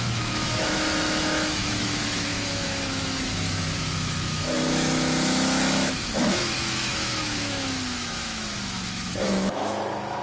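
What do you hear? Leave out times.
GT40 replica's V8 engine heard from inside the cabin, driven hard: the engine note climbs, breaks off at each gear change and falls away when the car slows for bends, over wind and tyre noise.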